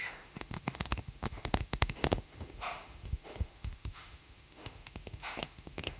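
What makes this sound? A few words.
object handling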